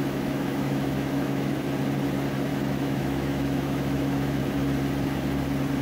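Steady low hum with an even hiss of room noise.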